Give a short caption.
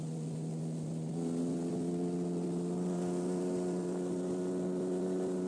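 Small boat's outboard motor running under way.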